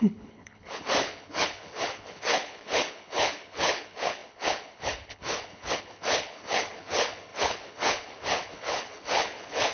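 Roasted coffee beans shaken and tossed in a woven bamboo winnowing tray, rattling and swishing on the bamboo in a steady rhythm of about two strokes a second. This is winnowing, shaking the papery chaff off the freshly roasted beans.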